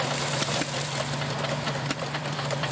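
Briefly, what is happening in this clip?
Antique stationary gas engine running and driving a flat-belt corn sheller, a steady low hum under continuous mechanical clatter and knocking.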